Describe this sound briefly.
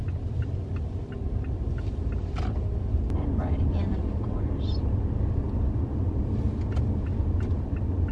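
Steady road and engine rumble inside a moving car's cabin.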